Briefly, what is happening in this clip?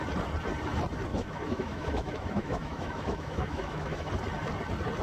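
1968 Evinrude 18 hp two-cylinder two-stroke outboard motor running steadily under way, driving the boat along at speed.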